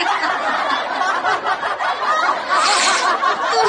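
Two women laughing hard, with a brighter, breathy burst of laughter about three seconds in.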